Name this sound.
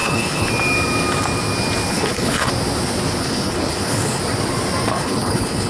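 outdoor ambience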